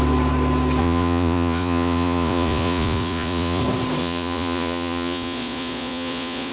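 Chopped garlic and chilli sizzling in hot oil in a nonstick wok as they are stirred with a silicone spatula; the sizzle grows about one and a half seconds in.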